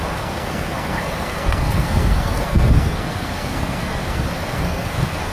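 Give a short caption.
Road traffic.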